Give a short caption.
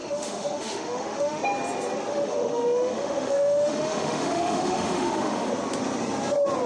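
City bus heard from inside, pulling away and gathering speed.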